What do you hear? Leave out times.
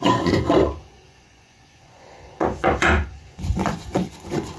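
Screwdriver, screws and cradle clinking and scraping against the painted sheet-metal housing of a 1920s Siemens crank telephone as the cradle's mounting screws are undone. A run of sharp metallic clicks and knocks, some ringing briefly.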